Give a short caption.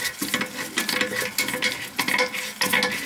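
Socket ratchet clicking in quick strokes as it tightens the nuts onto a toilet's closet bolts, bolting the bowl down to the floor flange.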